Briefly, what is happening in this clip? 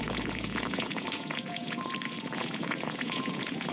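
Thick red braised-chicken stew bubbling and popping as it simmers in a stainless steel pot, with a dense crackle of small bursting bubbles.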